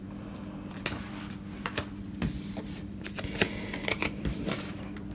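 Paper sticker sheet and planner pages being handled: soft rustling and small ticks as a sticker is peeled from its backing. The rustling is busiest from about two and a half to five seconds in.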